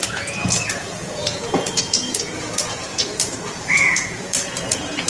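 Panch phoron seeds and a dried red chilli frying in a little hot mustard oil in a kadai, spluttering faintly with scattered small pops and ticks, and a louder click near the end.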